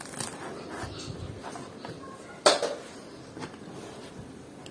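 Scattered small clicks and knocks of kitchen utensils and bowls being handled, with one sharp knock a little over halfway through.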